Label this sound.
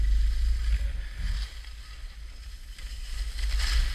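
skis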